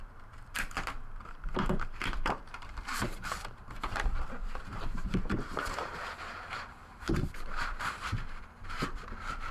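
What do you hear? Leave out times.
Cardboard box sleeve being handled and slid off a wooden box.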